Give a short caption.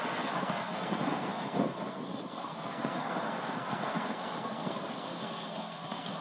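Motor vehicle driving on the road, heard from on board: a steady mix of engine and road noise.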